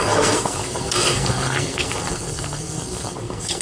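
Chicken curry bubbling in a kadhai while a ladle stirs it, with a few sharp clinks of the ladle against the pan, about a second in, two seconds in and near the end.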